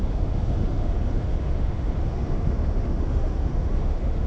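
Steady wind rumble on the microphone mixed with a Hero XPulse 200 4V's single-cylinder engine running as the motorcycle is ridden along.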